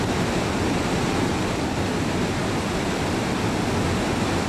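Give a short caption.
A torrent of the upper Ganga plunging over boulders and rock ledges in a waterfall.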